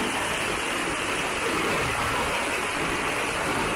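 Heavy rain pouring down: a loud, steady hiss of downpour.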